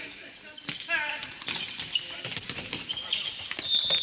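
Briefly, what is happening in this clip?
Futsal ball kicks and bounces knocking on a wooden sports-hall floor.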